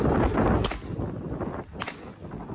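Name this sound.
pistol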